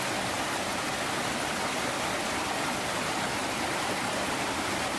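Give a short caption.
A rocky stream rushing over small cascades.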